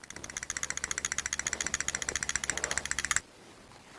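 A fast, even metallic ringing rattle, like an electric bell, that stops suddenly about three and a half seconds in.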